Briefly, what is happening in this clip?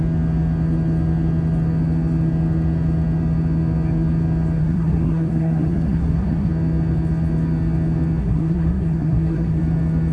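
Airbus A320 jet engines in flight, heard from inside the cabin: a loud, unchanging drone with a strong low hum, fainter steady higher tones above it and a rumble beneath.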